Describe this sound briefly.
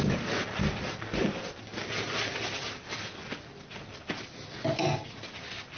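Watercolour painting at a table: a brush clinking sharply against glass water jars and paint pots a few times.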